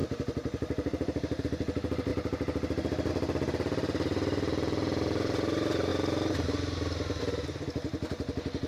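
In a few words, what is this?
motorcycle engine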